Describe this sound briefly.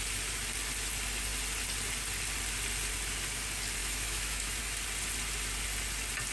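Chicken pieces sizzling steadily as they fry in a grill pan.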